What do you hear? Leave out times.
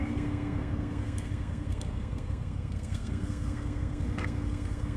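Can-Am Maverick Sport side-by-side's engine running steadily, a low rumble with a constant whine over it. Sharp crackles and snaps of branches come and go as brush is handled.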